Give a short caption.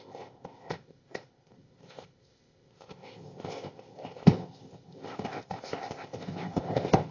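A knife blade cutting and scraping along packing tape on a cardboard shipping box, with tape tearing and cardboard rubbing and crinkling as the box is opened. It comes in stops and starts, with a few sharp knocks from handling the box.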